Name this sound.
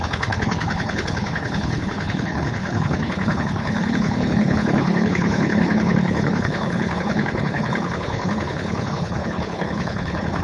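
engine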